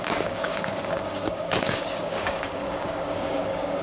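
Plastic bag of crystal malt grain crinkling in a few sharp crackles as it is handled and tipped for pouring, over a steady faint hum.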